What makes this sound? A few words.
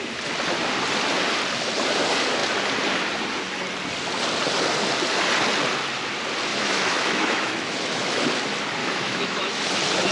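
ocean waves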